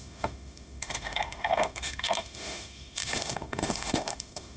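A plastic bag being handled and torn open, with crinkling and scattered sharp clicks; the loudest click comes about two seconds in and a denser rustle about a second later. It is most likely the bag of sugar being opened for the lemonade.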